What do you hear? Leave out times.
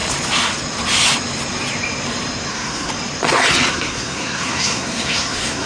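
Occasional brief rustles and scrapes of nylon multi-tool pouches and a metal extension bar being handled on a cardboard box, over background birds chirping and a steady high insect hum.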